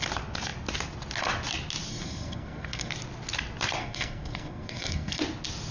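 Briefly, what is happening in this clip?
Tarot cards being pulled from a deck and laid down one by one on a cloth-covered table: irregular soft card snaps and slaps.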